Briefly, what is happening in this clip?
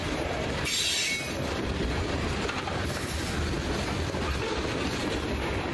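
A freight train of tank cars rolling past close by: a steady rumble and clatter of wheels on the rails.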